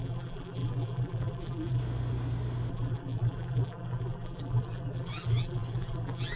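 A steady low hum, with a small bird chirping runs of quick rising notes in the second half.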